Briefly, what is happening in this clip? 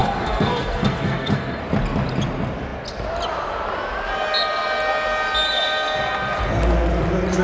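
Courtside sound of a basketball game in an arena hall: the ball dribbling, sneakers squeaking on the hardwood and voices in the hall.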